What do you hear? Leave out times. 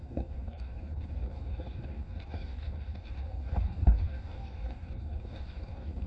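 Wind buffeting the microphone in a steady low rumble over the hiss and spray of a windsurf hydrofoil's mast cutting through choppy water.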